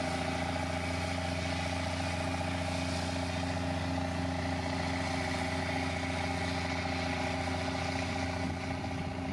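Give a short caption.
Heavy road-building machine's diesel engine running steadily at a constant level.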